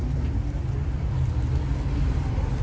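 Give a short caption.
Steady low rumble of outdoor street background noise, with no distinct single event standing out.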